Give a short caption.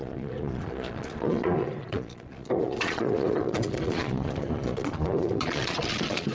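Scattered knocks, slaps and rustles of freshly caught mackerel and a foam cooler lid being handled on a boat deck, over a low steady hum.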